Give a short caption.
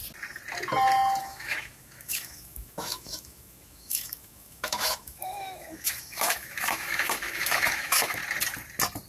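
A plastic rice paddle scraping and knocking against a metal cooking pot as cooked rice is scooped out.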